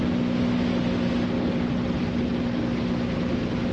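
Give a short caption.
Motorcycle engine running at a steady cruise, a constant drone that holds one pitch, with wind rushing past.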